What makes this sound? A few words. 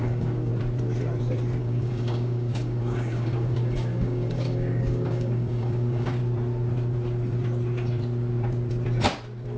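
laundry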